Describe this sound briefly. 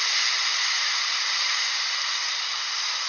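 Whitewater river rapids rushing around a raft: a steady hiss of fast-moving water.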